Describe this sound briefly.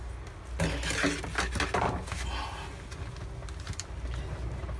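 Gloved hands handling a plastic bag of liquid foam mix.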